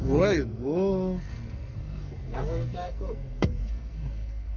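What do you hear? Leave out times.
Men's voices talking at close range over a steady low hum, like a car engine idling.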